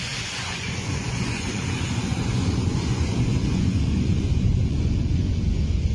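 Jet airliner noise from a Boeing 757 freighter on the runway: a deep rumble that swells louder from about two seconds in, under a steady hiss.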